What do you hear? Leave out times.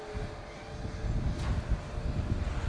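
Articulated dump truck's diesel engine running as its raised bed comes down after tipping a load of volcanic rock and the truck pulls away.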